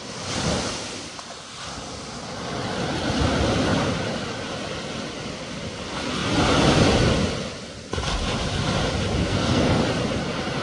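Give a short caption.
Small ocean waves breaking and washing up on a beach.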